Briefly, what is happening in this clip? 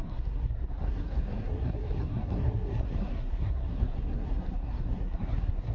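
Kawasaki Ninja 650's parallel-twin engine running at road speed, under a steady low rumble of wind on the microphone.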